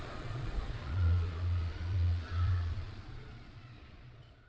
At the church of Diekirch listening to the evening bells on a windy summer evening mixed with the sonor sound of traffic from the streets nearby.
international village scapes - topographic field recordings and social ambiences
Luxembourg, 8 August 2011, ~20:00